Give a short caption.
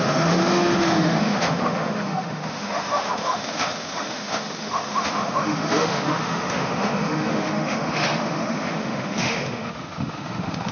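Light goods truck's engine running as the truck drives off and manoeuvres, with a steady hum and a few sharp clicks.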